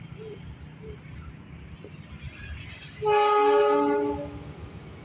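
An Indonesian (KAI) diesel locomotive sounds its horn as it approaches, in one blast of about a second made of several notes at once. The blast rises well above a low, steady rumble.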